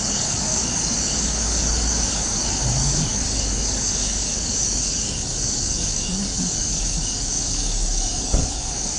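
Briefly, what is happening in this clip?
Steady, high-pitched drone of an insect chorus, unbroken throughout, over a faint low rumble.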